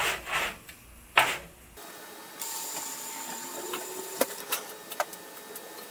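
Crushed limestone sliding out of a tipped wheelbarrow in several short rushes. After that it is faint, with a few sharp clicks.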